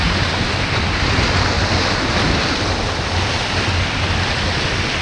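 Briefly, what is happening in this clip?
Small waves washing and splashing against jetty rocks, with wind buffeting the microphone in a steady low rumble.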